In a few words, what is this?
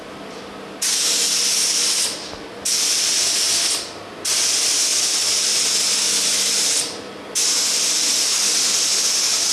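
spray gun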